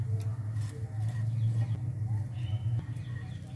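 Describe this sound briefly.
Pigeons cooing.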